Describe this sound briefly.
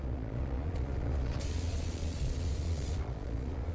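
Anest Iwata LPH-80 spray gun hissing as it sprays clear coat, the hiss breaking off briefly several times as the trigger is released between passes. A low steady rumble runs underneath.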